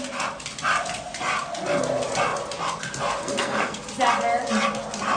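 Dog whining in repeated short, pitch-bending cries at a cat caged in front of it. This excited reaction toward the cat is what fails it on a cat-compatibility test.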